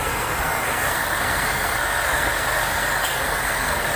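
Land Rover Range Rover L405's engine idling, heard from the open engine bay: a steady rushing noise over a low rumble, growing slightly louder about a second in.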